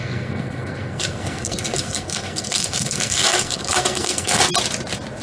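A Topps foil trading-card pack wrapper being torn open by hand, crinkling in a run of short crackles that grow busiest and loudest in the second half.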